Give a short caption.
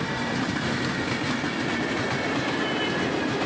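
Passenger train passing over a level crossing, its wheels clacking rapidly over the rail joints, with a faint high squeal.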